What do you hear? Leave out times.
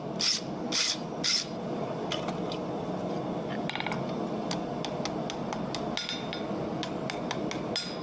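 Hand hammer striking a red-hot steel bar on an anvil, forging it in fast runs of blows.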